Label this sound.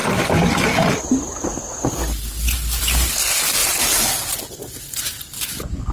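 rustling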